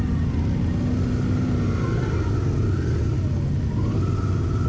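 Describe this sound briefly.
Motorcycle engine running at low speed as the bike rolls slowly, a loud steady low rumble on the bike-mounted microphone.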